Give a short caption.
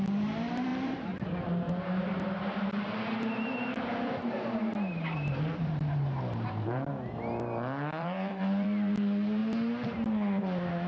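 Rally car engines revving hard as cars take a corner one after another, the engine note rising and falling over and over.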